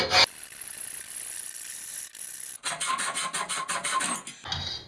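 Hacksaw cutting through the generator frame's metal support bar: rasping strokes of the blade on metal, quick and evenly spaced from about three to four and a half seconds in, with a stretch of steady hiss before them.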